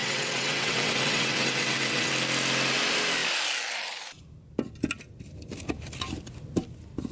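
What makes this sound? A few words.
jigsaw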